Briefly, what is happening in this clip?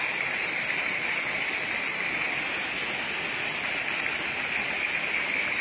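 Heavy rain pouring down in a steady, loud hiss during a rain and hail storm.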